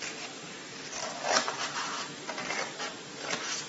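Scissors cutting a slit into folded paper: several faint, soft snips spread over a few seconds.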